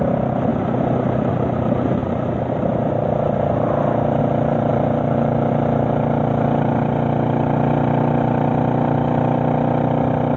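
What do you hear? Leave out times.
Honda Rebel 500's parallel-twin engine running steadily while riding, recorded from a helmet chin mount.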